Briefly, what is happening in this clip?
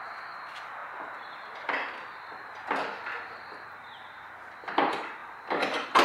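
Knocks and scrapes of a car's radiator support and radiator assembly being rocked and worked loose by hand: two single knocks early on.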